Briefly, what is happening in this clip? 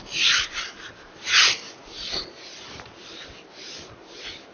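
Shirt fabric and a small spiky massage ball rubbing against an exercise mat as a body rolls over the ball, in a few short rasping rubs.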